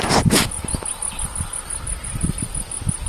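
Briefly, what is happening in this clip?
An insect's high, steady trill, pulsing fast and evenly, in a dry field.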